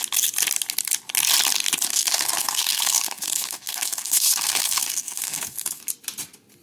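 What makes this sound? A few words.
card pack wrapper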